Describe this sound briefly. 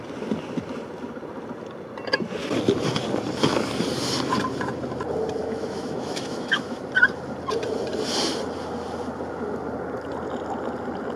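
Stanley steel vacuum flask opened by hand, the cup and stopper unscrewed with scattered clicks, short squeaks and scraping, over a steady background hiss.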